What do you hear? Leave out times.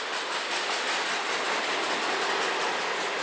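A CSX diesel freight locomotive passing close with its engine running.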